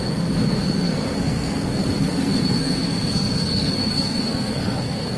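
Freight train of tank cars rolling through a rail yard: wheels rumbling on the rails, with a steady high-pitched wheel squeal held throughout.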